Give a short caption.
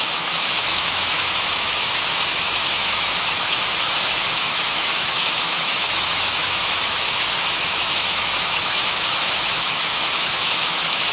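Steady rain: an even hiss with small drop ticks scattered through it, the masking bed of a subliminal audio track.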